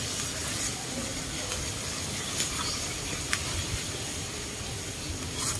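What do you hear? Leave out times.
Soft rustling of leafy stems with a few sharp snaps as wild rau cải trời greens are picked by hand, over a faint steady outdoor background.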